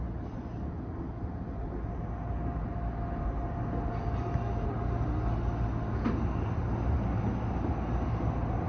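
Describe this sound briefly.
Odakyu 8000 series electric train heard from the driver's cab as it pulls away and gathers speed, its running noise steady throughout.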